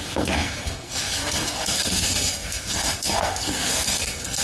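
Spoon stirring a crumb cheesecake base in a small glass bowl: irregular scrapes and light taps against the glass.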